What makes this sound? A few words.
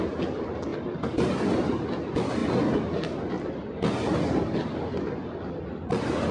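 fireworks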